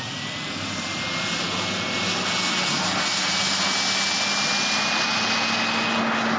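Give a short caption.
Turboprop turbine engine of an RC scale Embraer T-27 Tucano model flying past.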